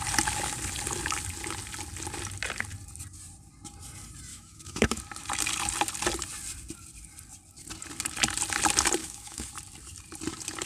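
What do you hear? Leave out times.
Soft blocks of grey dirt crumbled and rubbed by hand over a bucket of water, the crumbs dropping and splashing into the water in irregular bursts with short quiet gaps.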